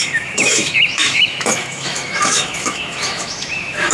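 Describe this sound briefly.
A steel spoon stirring vegetables in an aluminium pot.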